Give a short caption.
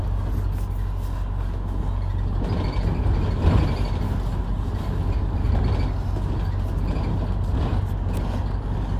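A bus engine running as the bus drives, heard from inside on the upper deck, with scattered knocks and rattles.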